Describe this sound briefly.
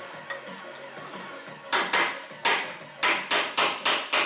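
Steel hammer striking a pin punch set in a moped's front-fork tube, each blow a sharp metallic clink with a short ring.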